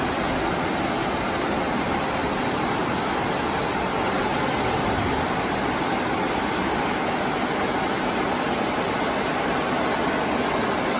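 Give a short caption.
Car wash exit dryers blowing, a loud, steady rush of air with a steady hum from the blower fans.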